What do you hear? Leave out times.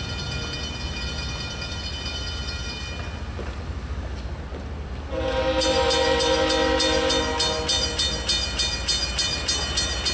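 A diesel locomotive's air horn sounding three long blasts for a grade crossing.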